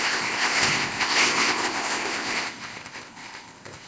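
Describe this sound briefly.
Masking paper and tape being ripped and crumpled off a freshly painted vehicle body by hand: loud, irregular crackling and rustling of paper.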